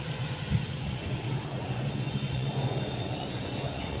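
A steady low drone with no distinct events, like distant engine noise.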